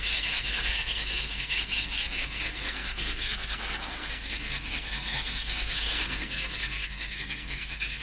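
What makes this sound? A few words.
charcoal drawing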